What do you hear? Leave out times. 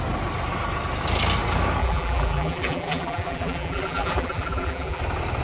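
JCB 3DX backhoe loader's diesel engine running under load as it digs and loads soil.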